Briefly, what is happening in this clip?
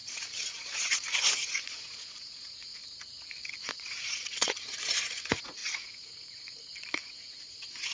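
A steady, high-pitched chirring of insects such as crickets, over dry leaf litter rustling and crackling with sharp snaps as hands pick termite mushrooms from the ground.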